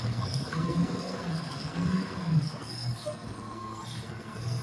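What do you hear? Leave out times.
Automated side-loader recycling truck at the curb, its engine running steadily.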